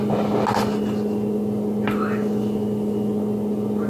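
Steady low electrical hum, with a sharp double click about two-thirds of a second in and a fainter tap about two seconds in from a small plastic slime tub and lid being handled.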